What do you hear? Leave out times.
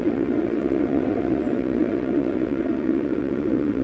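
Steady road and engine noise heard inside a moving car's cabin, a low even rumble while cruising.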